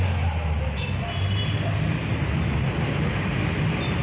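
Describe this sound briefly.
Inside a city bus while it moves.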